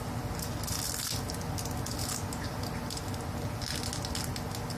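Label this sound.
cat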